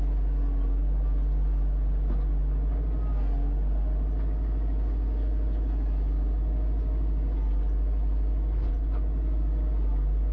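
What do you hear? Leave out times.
Kubota tractor's diesel engine running steadily under load with the snowblower working, heard from inside the cab.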